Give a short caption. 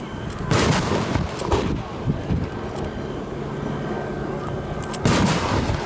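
Aerial firework shells going off with loud booms, each trailing off in a rolling echo.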